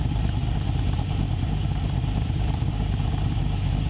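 LS V8 with a VCM9 camshaft idling through a quad-tip exhaust: a steady, noticeable idle that is not rough.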